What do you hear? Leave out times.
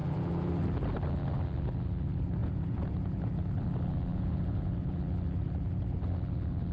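Magni M16 gyroplane in cruising flight: its engine and propeller run at a steady drone, with wind rushing over the cockpit.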